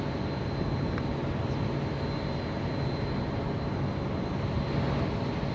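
Steady mechanical drone of an idling fire-rescue truck and its equipment, with a thin, steady high whine over it.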